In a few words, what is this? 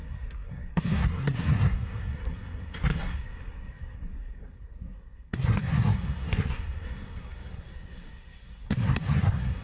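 fireworks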